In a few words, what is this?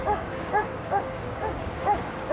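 dog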